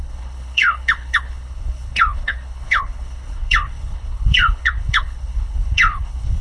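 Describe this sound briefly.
Human finger whistling imitating the calls of a Eurasian jackdaw: short, sharp notes that each drop steeply in pitch, given singly or in quick twos and threes about two dozen times.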